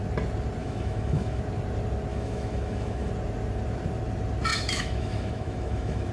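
A metal spoon clinking against a plate, with a pair of sharp clinks about five seconds in and a soft knock earlier, over a steady low hum.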